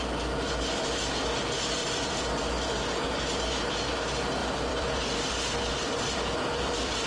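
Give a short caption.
56 cubic foot stainless steel double ribbon mixer blender running, its ribbon agitator turning in the trough with a steady mechanical whirr and a constant hum.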